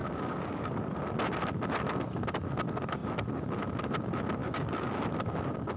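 Wind buffeting the microphone of a moving vehicle at road speed, with road and engine noise beneath and frequent short crackles from the gusts. A faint steady whine runs under it.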